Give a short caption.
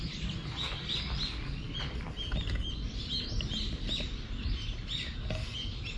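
Small birds chirping busily: a dense stream of short, high, quick falling chirps, several birds calling over one another, with a low steady rumble underneath.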